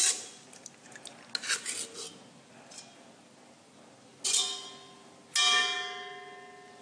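Metal spoon stirring thick batter in a stainless steel bowl: a few scrapes and clinks against the bowl, then two sharp strikes on the bowl about a second apart, the second and louder one ringing out for about two seconds.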